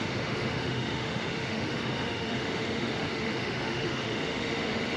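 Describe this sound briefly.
Narrow-gauge acid train of GATX tank wagons rolling past close by with a steady rolling rumble of wheels on rail.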